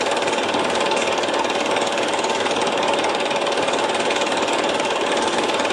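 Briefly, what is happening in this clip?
Cine film projector running steadily: a constant mechanical whir with two steady hum tones.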